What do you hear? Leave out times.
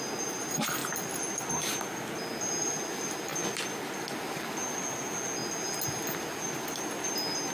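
Metal pet collar tags jingling and clinking as a cat and a corgi play.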